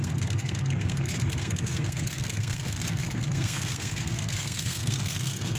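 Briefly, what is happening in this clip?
Steady low road and engine rumble inside a moving car's cabin, with rain on the car and tyres hissing on the wet road.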